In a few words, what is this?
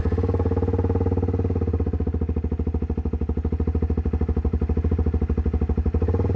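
motorcycle engine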